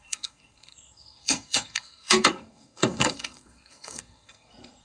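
Clicks and knocks of a wrench on the camshaft sprocket bolts of a Rover K-series twin-cam engine as they are torqued up. There is a handful of sharp clicks from about one and a half to three seconds in, the loudest a little after two seconds, with fainter ticks around them.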